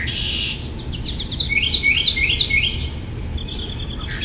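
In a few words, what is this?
songbird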